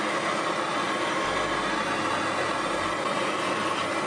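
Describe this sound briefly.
A few sharp clicks.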